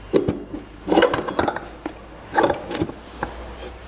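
Hard plastic body and steel steering tube of a children's electric ride-on scooter knocking and rattling as they are fitted together, in three or four short sharp clusters about a second apart.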